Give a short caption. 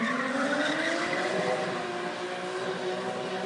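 BMW E36 coupe doing donuts.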